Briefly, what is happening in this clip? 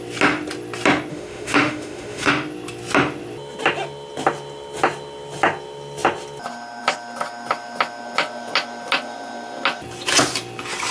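Chef's knife cutting vegetables on a wooden cutting board.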